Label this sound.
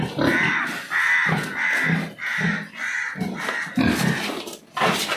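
pig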